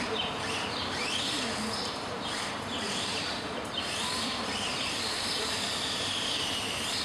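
RC car's motor whining, its pitch rising and falling over and over as it speeds up and slows, with a quick climb about half a second in and another near the end.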